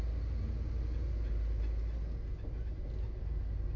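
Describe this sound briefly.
Scania N230 bus's five-cylinder diesel engine running under load with a heavy low rumble, its pitch rising and falling several times as the bus accelerates and changes gear.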